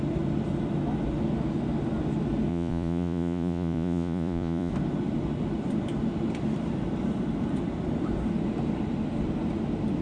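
Steady cabin noise inside a Boeing 737-800 taxiing just after landing: a low rumble from its CFM56-7B engines and the wheels rolling on the taxiway.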